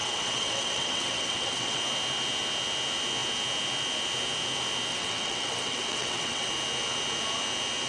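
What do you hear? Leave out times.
Steady machine noise: a constant rushing hum with a high whine held on one pitch above it, unchanging throughout.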